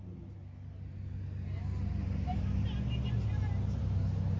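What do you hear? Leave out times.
Audi R8's V10 engine being blipped.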